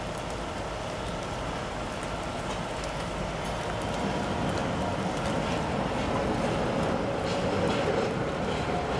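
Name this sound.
diesel locomotive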